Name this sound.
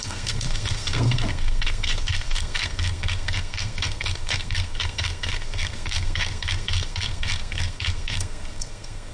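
rotary encoder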